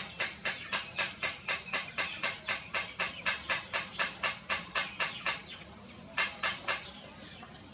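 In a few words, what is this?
bird wings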